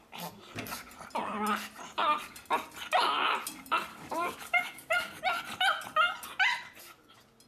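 Pug making its "monkey noises": a few drawn-out whining calls, then a quick run of high, pitched yelping calls, about three a second, that stop about six and a half seconds in.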